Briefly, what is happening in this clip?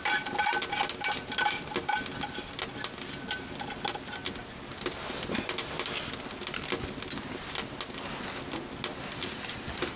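Scattered clicks, knocks and rustling of bedding and clothing being handled.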